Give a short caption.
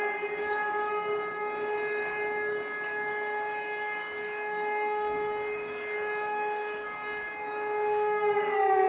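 Civil-defence warning siren sounding for its monthly test.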